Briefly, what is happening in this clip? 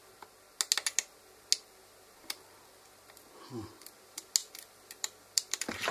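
Small tactile push buttons on a multicooker's control board clicking as they are pressed one after another during a multimeter check, along with handling of the board.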